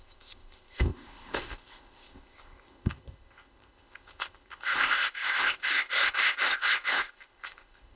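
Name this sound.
spinning top launcher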